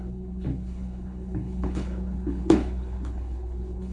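A few short knocks and clunks, the loudest about two and a half seconds in, over a steady low hum.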